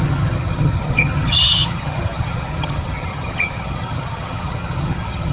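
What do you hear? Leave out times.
Birds calling.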